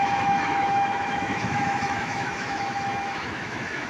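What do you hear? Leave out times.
Train horn blaring.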